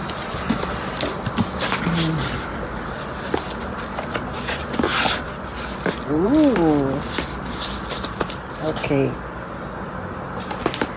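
A cardboard box being opened by hand: scattered clicks, scrapes and crinkles of cardboard and packing, with a louder rustle about five seconds in.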